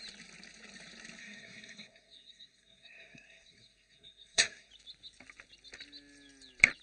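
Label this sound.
goat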